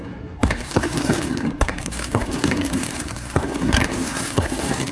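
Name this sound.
firework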